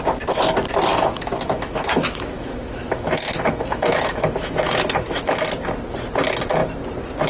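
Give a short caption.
Socket ratchet driving the washer drain pump's mounting screws back into the plastic housing, in short bursts of ratcheting clicks with brief pauses between.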